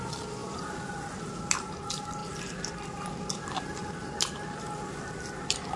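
Soft wet squishing of rice being mixed by hand with gravy on a metal plate, with a few sharp clicks.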